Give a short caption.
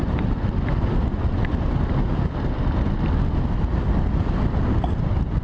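Motorcycle riding on a gravel road, with a steady rush of wind on the microphone over the engine and tyres on loose gravel.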